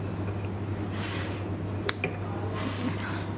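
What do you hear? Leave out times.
Scattered clanks and knocks of a metal baking tray and kitchen utensils on the counter while pizza dough is pressed out on the tray, over a steady low hum.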